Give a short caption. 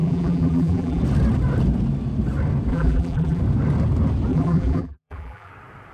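ATR-72 turboprop cabin noise during the take-off roll: a loud, steady propeller and engine drone with a low hum.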